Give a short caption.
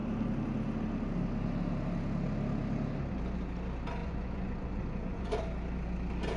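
Caterpillar telehandler's diesel engine running as the machine drives with a load raised on its boom, a steady hum whose pitch shifts a few times.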